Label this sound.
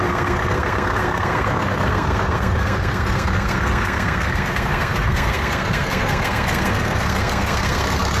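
truck engine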